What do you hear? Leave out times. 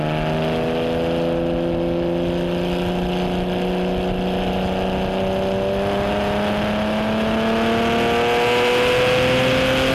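The 1951 HW Alta-Jaguar's Jaguar straight-six running at race pace, heard from its open cockpit.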